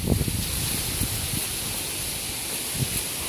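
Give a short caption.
Wind buffeting the microphone in irregular gusts, with rustling.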